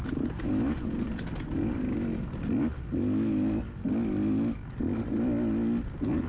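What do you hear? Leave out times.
Off-road dirt bike engine revving hard and constantly rising and falling in pitch as the rider works the throttle along a rough trail, with frequent brief drops where the throttle is shut off.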